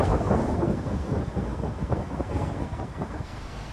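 Wind buffeting the microphone outdoors, a gusty low rumble that is strongest in the first second or so and eases off toward the end.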